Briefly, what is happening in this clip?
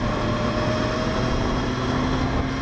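Sport motorcycle engine running steadily at road speed, with wind rushing over the helmet-camera microphone.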